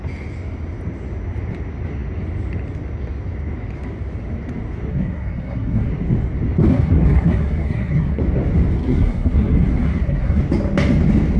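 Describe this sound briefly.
R46 subway car running on the rails, heard from aboard.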